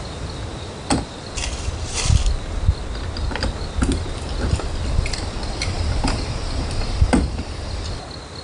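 Camping gear being handled: scattered knocks and clicks, the loudest about two-thirds of the way through, over a steady high drone of insects such as crickets.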